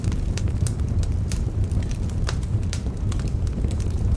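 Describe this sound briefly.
Fire crackling, with frequent sharp pops over a steady low rumble.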